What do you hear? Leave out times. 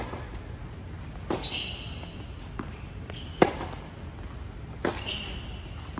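Tennis serve and baseline rally on an indoor hard court.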